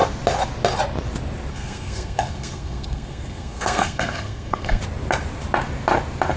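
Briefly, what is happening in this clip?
Metal spoon clinking and scraping against a ceramic plate while scooping up rice, in bursts of quick clicks with short pauses between.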